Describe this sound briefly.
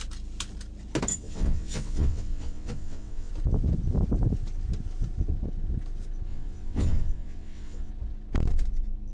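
A stuck motorhome's engine running.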